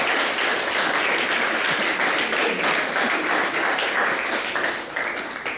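Studio audience applauding, many hands clapping at once, the applause thinning out near the end.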